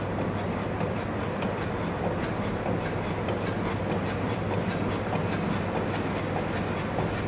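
Rusty chain-and-threaded-rod drive mechanism running slowly, with a steady low hum and a faint high whine under a regular click a bit under twice a second.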